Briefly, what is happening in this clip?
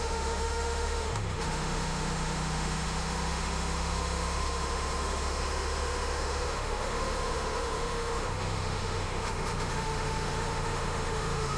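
Yamaha FZ-07's 689 cc parallel-twin engine running while the motorcycle is ridden. Its pitch rises and falls gently, with a few brief breaks where it steps to a new pitch, over a steady hiss.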